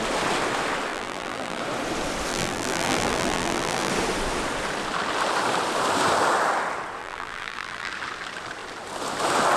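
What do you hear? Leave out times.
Small waves breaking and washing up a pebble beach, with wind blowing over the microphone.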